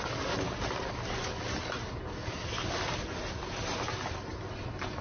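Newspaper and shredded paper packing rustling and crinkling as hands pull them out of a cardboard shipping box, with small scattered crackles.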